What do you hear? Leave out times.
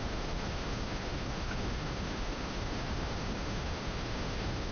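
Steady high-pitched chirring of night insects, unbroken throughout.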